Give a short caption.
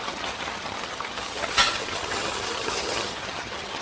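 Steady rain falling on the fabric of a one-touch tent, heard from inside the tent, with scattered faint ticks of drops. A couple of short louder noises stand out.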